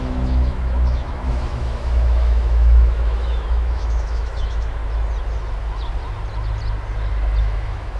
Victoria Gardens, San Ġwann, Swieqi, Malta - ambience
Nature is rare in Malta, trees too. The land is used and utilized almost everywhere. While travelling with the bus, I've looked into that valley called Victoria Garden, from above, and I was curious about what to hear...
(SD702, DPA4060)
San Ġiljan, Malta, 7 April